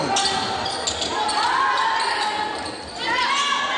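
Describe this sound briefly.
Basketball bouncing on a hardwood gym floor during live play, with players and spectators calling out throughout, all echoing in a large gym.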